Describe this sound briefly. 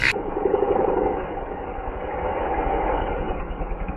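Small motorcycle running under way, recorded from the rider's position with heavy wind rush on the microphone; the engine note rises and falls as the rider speeds up and slows.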